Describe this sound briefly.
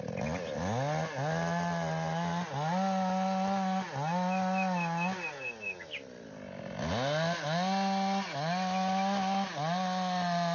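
Small two-stroke chainsaw, a New West 628, cutting sengon logs.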